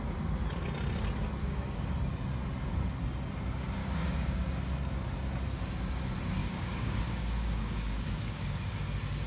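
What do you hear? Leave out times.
Car engine and road noise heard from inside the cabin, a steady low drone whose pitch shifts a few times as the car changes speed.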